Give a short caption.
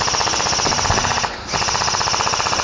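Airsoft electric rifle firing four rapid full-auto bursts.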